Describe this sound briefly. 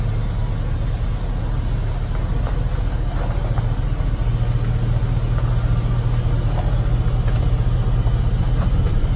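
Suburban SUV backing slowly into a garage.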